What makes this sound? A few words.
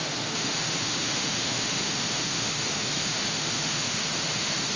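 fire truck engine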